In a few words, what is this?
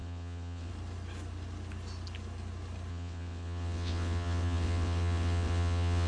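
hum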